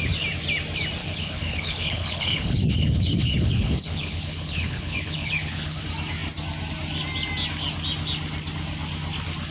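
Small birds chirping, many short, quick chirps overlapping throughout. A loud low rumble comes about two and a half seconds in and lasts about a second, and a steady low hum runs underneath after it.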